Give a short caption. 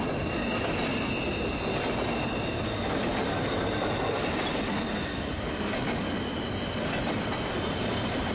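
A CPKC double-stack container train rolling past on a curve, its wheels clicking over the rail joints. The wheel flanges squeal at times.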